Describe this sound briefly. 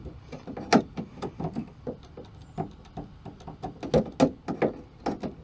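Irregular clicks and knocks of a hand screwdriver driving a screw that holds the door lock cylinder to its bracket inside a car door, with the tool and hand knocking against the door's metal inner panel.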